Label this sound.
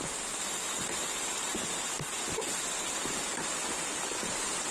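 footsteps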